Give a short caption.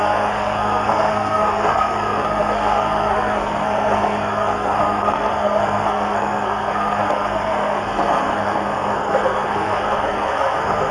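Hamburg U-Bahn DT3-E train running on its tracks, heard from inside the car: a steady rumble of wheels on rail with a low hum.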